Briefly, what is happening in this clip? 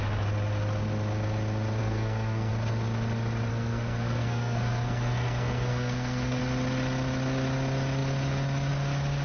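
Engine of a 2004 Mitsubishi Lancer Ralliart, a 2.4-litre inline-four, heard from inside the cabin as the car accelerates in gear, its pitch rising slowly.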